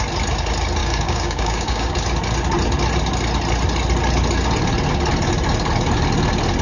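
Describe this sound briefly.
Rotax 912ULS four-cylinder horizontally opposed aircraft engine of a Van's RV-12 running at idle with the propeller turning, just after being started for the first time.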